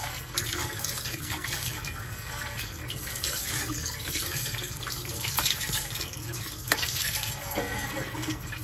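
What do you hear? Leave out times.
Tap water running steadily into a sink while a foamy facial cleanser is rinsed off the face by hand, with irregular small splashes throughout.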